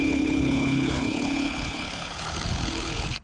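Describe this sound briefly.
DeWalt XR cordless drill spinning a wire-wheel brush against the corroded steel pivot stud of a rear wiper arm, scrubbing the rust off, with a steady motor whine.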